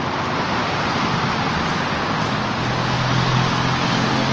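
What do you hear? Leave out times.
Steady background road-traffic noise.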